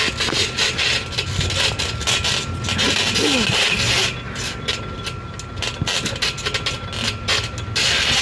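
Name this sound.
trampoline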